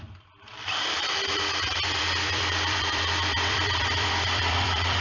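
DeWalt corded jigsaw starting about a second in, quickly spinning up and then running steadily at full speed, its blade cutting into a wooden pallet board.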